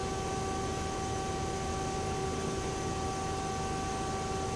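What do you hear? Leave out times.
DoAll C4100NC horizontal band saw running with a steady machine hum.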